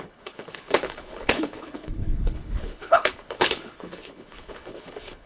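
Mini hockey sticks clacking against the mini puck and the hard rink floor in scattered sharp clicks during play, with a low rumble about two seconds in.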